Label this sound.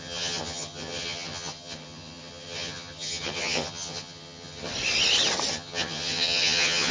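RC car motor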